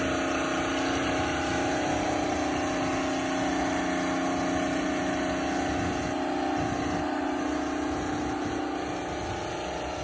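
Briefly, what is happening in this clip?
Old Euclid off-highway dump truck's diesel engine running under load with a steady note.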